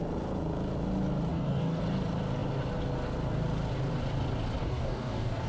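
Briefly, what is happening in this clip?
Eurocopter EC135 P2+ twin-turbine helicopter taking off and climbing away: loud, steady rotor and turbine noise.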